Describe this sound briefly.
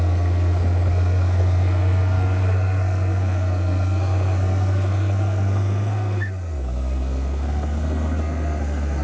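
Komatsu D51P bulldozer's diesel engine running under load while pushing mud, a steady low drone.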